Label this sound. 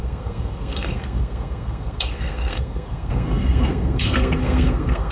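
clicks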